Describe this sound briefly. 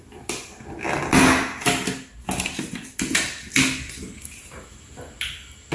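Irregular clicks, knocks and scrapes from handling a car door speaker and its housing, with short quiet gaps between them.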